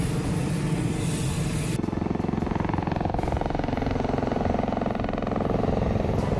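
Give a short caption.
CV-22 Osprey tilt-rotor aircraft flying overhead: the steady, heavy rotor noise of their proprotors and turboshaft engines.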